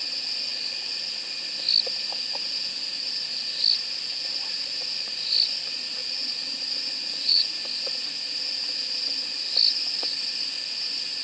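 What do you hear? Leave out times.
Steady high trilling of night insects.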